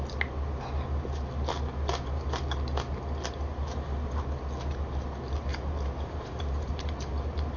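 Close-miked eating sounds: soft, scattered mouth clicks and smacks of someone chewing chewy Korean rice cakes (tteokbokki), with a wooden spoon scraping and tapping in a ceramic bowl, over a faint steady low hum.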